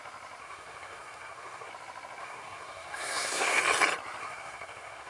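A rustling scrape lasting about a second, some three seconds in, over a steady faint high hum.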